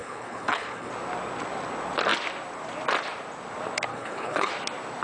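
Crisp slaps and cracks from an armed drill team working drill rifles in unison while marching, about six sharp hits spaced unevenly, some doubled, with a quick cluster near the end.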